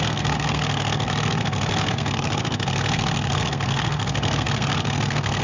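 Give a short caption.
Supercharged engine of a mud dragster running loud and lumpy, with a few short throttle blips that swing the pitch up and down.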